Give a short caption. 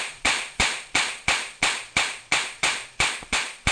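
High-voltage capacitor-discharge sparks snapping across a modified spark plug and its trigger spark gap, fired by a reed-switch and TIP42 coil circuit, with the plug wet from sprayed water.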